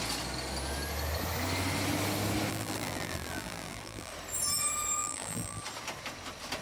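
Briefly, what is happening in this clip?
Side-loader garbage truck at work.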